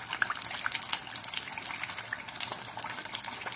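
Hot oil sizzling and crackling steadily around lumpia (Filipino spring rolls) deep-frying in a pan, with many small pops.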